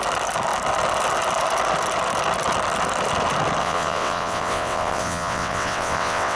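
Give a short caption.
A stream of small plastic balls rolling and rattling down plastic rain gutters, a corrugated tube and a corrugated sheet: a dense, continuous rumble full of quick clicks as the balls knock against the runs and each other. The sound changes abruptly a few times as the balls move onto a different section.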